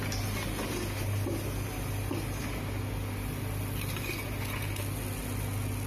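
A perforated steel ladle tapping and scraping on a steel plate as fried dumplings are set down. There are a few light clicks, the clearest pair near the end, over a steady low hum.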